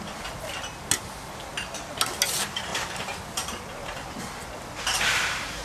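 Metal utensils clicking and clinking irregularly against cookware, with a short burst of hiss about five seconds in.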